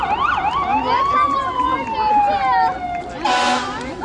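Emergency-vehicle siren: a quick up-and-down yelp, then a single wail that rises and slowly winds down. A short, loud horn blast follows near the end.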